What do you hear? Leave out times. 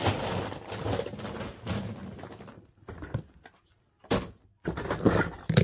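Small plastic Lego minifigures and pieces being handled and dropped into a box: irregular bursts of clattering and rummaging with sharp clicks, thunks and scrapes, broken by a few short pauses.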